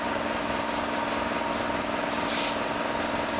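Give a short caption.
A machine runs with a steady hum made of several held tones.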